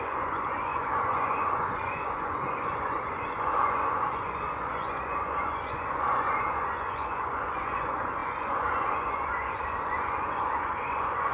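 Steady outdoor background noise that swells and fades slowly, with scattered short, high bird chirps every second or two.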